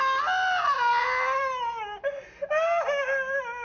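A man wailing in exaggerated crying: two long, high-pitched cries that slide downward, with a short break a little past halfway.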